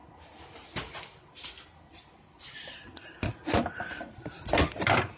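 Handling noise from the recording phone being picked up and moved: a string of irregular knocks, bumps and rustles, thickest in the second half.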